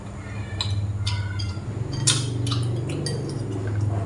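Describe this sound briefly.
Eating sounds: chewing on grilled skewered meat, with sharp clicks of chopsticks against a ceramic rice bowl.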